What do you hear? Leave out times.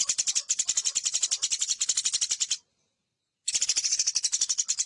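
Eurasian tree sparrow chattering.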